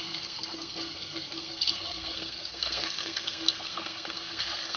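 Corn-flour and fenugreek puris deep-frying in hot oil in a kadhai: a steady sizzling hiss with scattered crackles, and a couple of sharper pops about two and three and a half seconds in.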